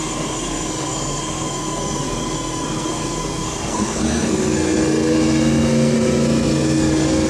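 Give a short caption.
CNC vertical mill spindle running with a steady whine.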